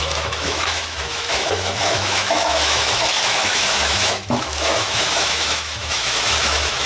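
Cardboard box flaps opened and white tissue paper rustling and crinkling as it is pulled out of the box, loudest a little past three seconds in, with a sharp click about four and a half seconds in.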